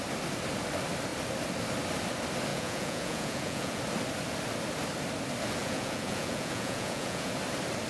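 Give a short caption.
River water pouring over a rock ledge in a low waterfall, a steady, loud rush of whitewater with no change throughout.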